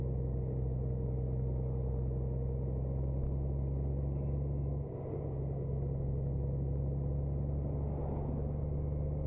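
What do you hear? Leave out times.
A car engine running steadily while the car drives along a road, with continuous road noise. The low engine note shifts in steps a few times.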